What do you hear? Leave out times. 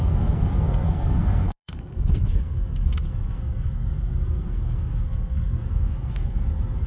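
Steady low rumble of a moving car's road and engine noise heard from inside the cabin.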